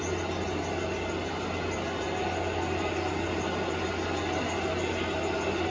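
Steady rumbling noise with a constant low hum underneath, unchanging throughout.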